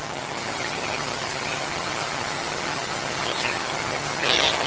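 A steady rushing hiss. From about four and a half seconds in, the brighter, uneven splashing of a mountain stream running over rocks comes in.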